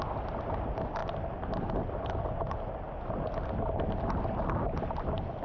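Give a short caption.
Floodwater rushing steadily across pavement into a curbside storm drain that has just been cleared of debris, a continuous low rushing with scattered light clicks and taps.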